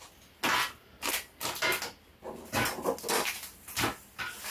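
Plastic and foil ration packets being handled, crinkling in a series of short rustles about half a second apart.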